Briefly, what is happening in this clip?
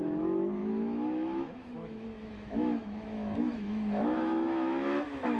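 Ford Escort Mk2 RS1800 rally car driven hard: the engine revs climb and drop again and again through gear changes and lifts for corners as it passes.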